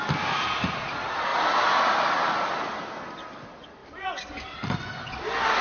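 Arena crowd noise swelling and fading, with the sharp thuds of a volleyball being struck: two about half a second apart near the start and another about four and a half seconds in. The crowd noise rises again near the end.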